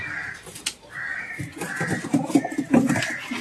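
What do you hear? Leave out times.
Pigeons cooing.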